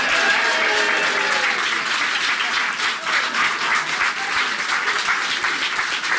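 A small crowd clapping steadily, with a few voices calling out over the applause early on.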